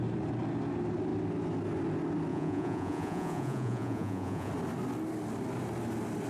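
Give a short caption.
A field of pro stock dirt-track race cars, V8 stock cars, running together at race speed, several engines heard at once. Their pitch rises and falls as drivers accelerate and lift.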